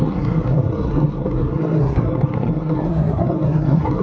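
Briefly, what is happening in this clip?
Go-kart engine heard from the driver's seat, running hard and steadily through the laps. Several short bursts of hiss rise above it.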